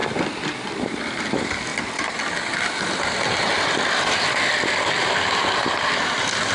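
Model diesel locomotive running on analog DC without a sound decoder: the whir of its electric motor and gears as it rolls along the track, with scattered small clicks. It grows louder about midway as it passes close, then eases off near the end.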